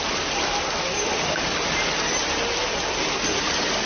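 Steady splashing and lapping of lake water around people wading in the shallows, with faint distant voices.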